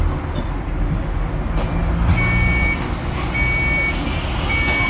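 Hybrid bus running, heard from on board as a steady low rumble; from about two seconds in, a high warning beep sounds about once a second.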